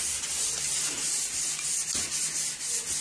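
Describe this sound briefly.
Click-type torque wrench tightening cylinder head bolts.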